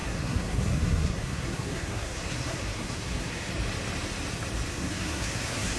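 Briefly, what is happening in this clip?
Wind blowing across the microphone as a thunderstorm approaches, a steady low rumble of buffeting.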